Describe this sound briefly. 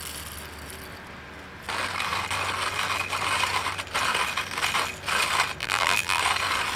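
Coffee beans rattling as they go into a hand coffee grinder.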